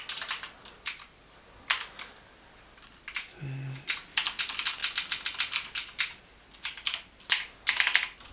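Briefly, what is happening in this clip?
Typing on a computer keyboard.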